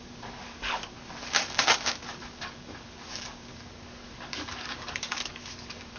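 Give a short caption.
Plastic cling wrap crinkling and crackling as it is pulled from the box, torn off and pressed around a frozen cheesecake, with parchment paper rustling. Scattered crackles and clicks.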